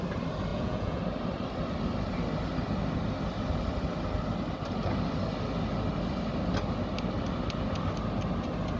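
JCB 3DX backhoe loader's diesel engine running steadily. Near the end comes a quick run of light clicks, about four a second.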